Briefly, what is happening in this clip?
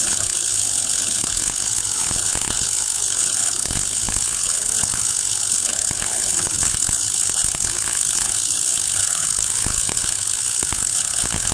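MAG (gas metal arc) welding arc crackling and hissing steadily at 16.5 volts and 3.2 m/min wire feed, laying a vertical-up fill pass on a 12 mm steel plate butt joint.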